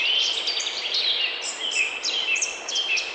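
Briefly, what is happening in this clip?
Many songbirds singing and chirping at once, a dense chorus that goes on without a break.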